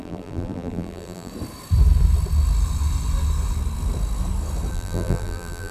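A deep low rumble that starts suddenly about two seconds in, then slowly eases off.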